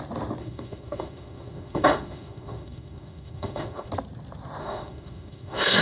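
Fidget toys being handled and put away: faint rustling and light knocks, a sharper knock about two seconds in, and a loud double clack near the end.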